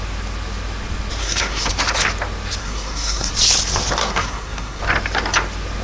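Sheets of paper rustling and crinkling as they are handled, in several short bursts, with a sharper tick about four seconds in, over a steady low electrical hum.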